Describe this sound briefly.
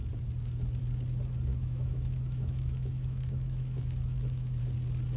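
Car driving on a wet road in rain, heard from inside the cabin.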